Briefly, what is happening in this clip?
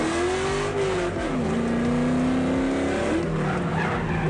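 Engine revving hard up and down again and again, with tyres squealing and skidding as a vehicle drifts or does a burnout.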